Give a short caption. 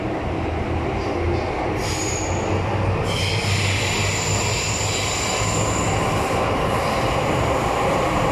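MTR M-Train running through a tunnel, heard from inside the car: a steady rumble of wheels on rail, slowly getting louder.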